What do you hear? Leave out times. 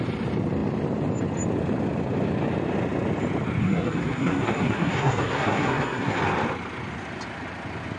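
Massey Ferguson 375 tractor's four-cylinder diesel engine running steadily under load, pulling a planter through tilled soil.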